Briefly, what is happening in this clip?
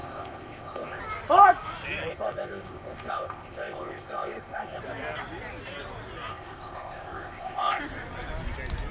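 Men's voices calling out and chatting across an outdoor ball field.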